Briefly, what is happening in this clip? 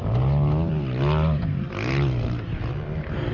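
Yamaha YZ250 two-stroke dirt bike engine revving up and down under throttle as it is ridden. Its pitch keeps climbing and falling.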